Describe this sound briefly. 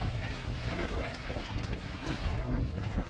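Mountain bike riding fast down a dirt trail, heard from a camera mounted on the bike: loud wind rush on the microphone with tyre noise and the frequent rattle and knocks of the bike over the bumps.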